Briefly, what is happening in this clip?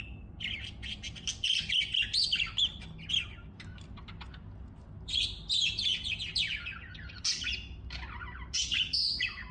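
Pet budgerigars chirping in short, irregular bursts with brief pauses between them.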